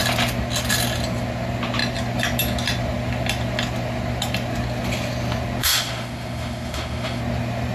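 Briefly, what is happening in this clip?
Hand tools and small metal parts clinking and clattering as a chainsaw is taken apart.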